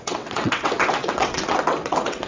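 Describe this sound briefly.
A small audience applauding.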